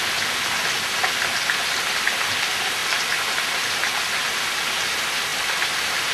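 Steady rain from a thunderstorm falling: an even hiss with scattered individual drops ticking.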